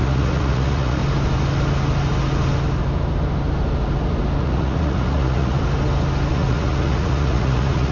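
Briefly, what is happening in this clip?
Helicopter in flight, its engine and rotors running steadily and loudly: a constant low hum under an even rushing noise.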